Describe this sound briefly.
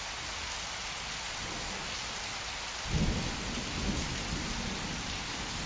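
Steady rain falling.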